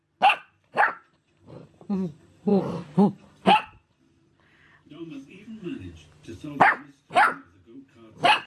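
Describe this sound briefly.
Bearded collie puppy growling and barking in play.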